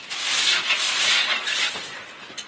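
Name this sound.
rooster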